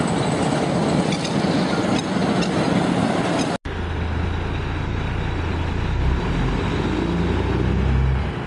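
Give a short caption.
Heavy diesel trucks. First a road train with tanker trailers passes with a steady broad noise.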